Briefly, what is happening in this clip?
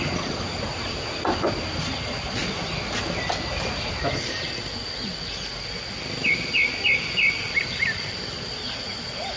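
Birds chirping in short bursts of quick notes, over a steady high-pitched whine.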